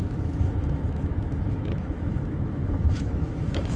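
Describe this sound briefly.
Steady low rumble of a car driving, heard from inside the cabin, with three brief knocks spread through it.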